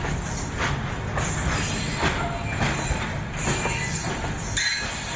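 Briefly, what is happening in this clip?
A rake of covered goods wagons rolling past close by, the wheels clattering over the rail joints in a fast, uneven rhythm. High-pitched wheel squeal comes and goes in patches.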